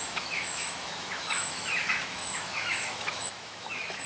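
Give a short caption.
Small birds chattering in quick short chirps.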